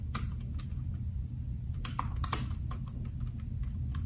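Bluetooth computer keyboard being typed on: irregular key clicks in quick runs, with a cluster of keystrokes about halfway through, over a steady low hum.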